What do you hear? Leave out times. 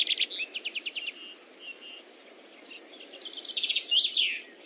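Birds singing.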